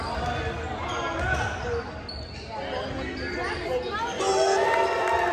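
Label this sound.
basketball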